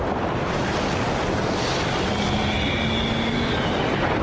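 Heavy surf crashing and washing over a rocky shore, loud and steady, with a faint high drawn-out tone over it from about two seconds in.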